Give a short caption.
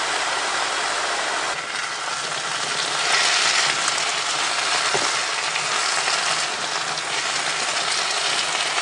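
Boiled spinach and green beans sizzling steadily in hot oil in a frying pan, stirred with a wooden spatula, as the water from the boiled greens cooks off.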